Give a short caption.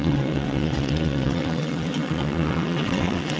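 Tourist boat's engine running with a steady low drone.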